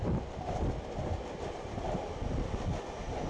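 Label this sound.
train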